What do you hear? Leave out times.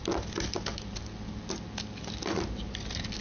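Utility knife blade shaving a dried bar of soap: a continuous, irregular run of short crisp scrapes and crackles as brittle flakes break away.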